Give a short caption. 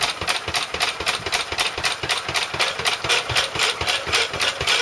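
1929 Lister A stationary engine running steadily on TVO, driving a power hacksaw, its exhaust beats coming as an even, rapid pulse.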